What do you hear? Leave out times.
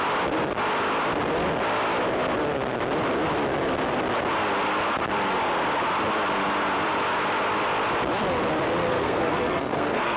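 Suzuki motocross bike's engine revving up and down as it is ridden hard around a dirt track.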